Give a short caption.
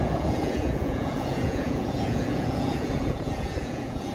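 Intermodal freight train's double-stack well cars and trailer platforms rolling past at about 60 mph.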